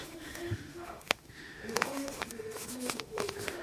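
Sharpie marker writing on a plastic zip-top storage bag, a string of faint short scratches and ticks as the bag is handled. Faint speech is heard underneath.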